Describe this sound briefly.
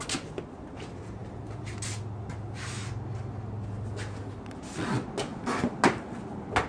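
Door being handled: a scatter of sharp clicks and knocks.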